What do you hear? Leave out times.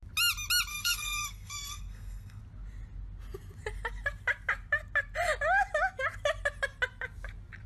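A toy poodle whimpering in short, high-pitched squeaks.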